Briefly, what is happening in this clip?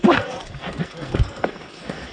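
Mountain bike descending rough dirt singletrack at speed: tyres rumbling over dirt and roots, with frequent knocks and rattles from the frame, chain and suspension over bumps.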